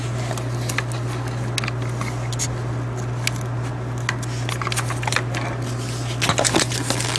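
Light scattered clicks and rustles of fingers pushing a cardboard shim under the lip of the plastic knob on a Scotch ATG tape applicator, with a short cluster of clicks near the end, over a steady low hum.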